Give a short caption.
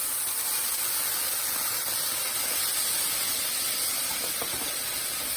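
Chicken and sliced onion sizzling in a hot frying pan, stirred with chopsticks.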